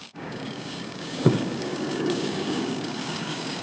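Bicycle riding: a steady rumble and rattle from tyres and frame rolling on pavement, with one sharp knock about one and a half seconds in.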